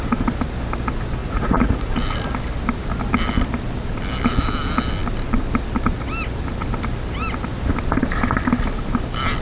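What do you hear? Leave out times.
Hooked tarpon thrashing at the surface beside a kayak, throwing water in several short bursts of splashing. A few sharp knocks come through.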